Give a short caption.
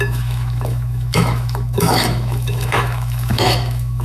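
A utensil stirring shredded potatoes, broccoli and cheese sauce in a large glass mixing bowl, knocking and scraping against the glass in about eight irregular clinks.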